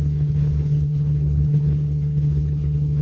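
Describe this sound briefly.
Steady low engine hum at idle, heard from inside a car's cabin, unchanging throughout.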